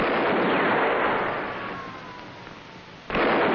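Revolver gunfire in a shootout, the shots running together into a dense, loud clatter. It dies down about halfway through, with a faint falling whine, then cuts back in loud near the end.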